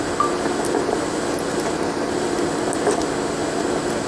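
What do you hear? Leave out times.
Soft clicks and light scrapes of wooden chopsticks against a ceramic dish and wooden bento boxes as food is lifted and set down.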